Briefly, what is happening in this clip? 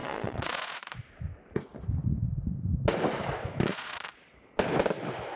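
Dominator 'USA Pyro' 12-shot fanned consumer fireworks cake firing.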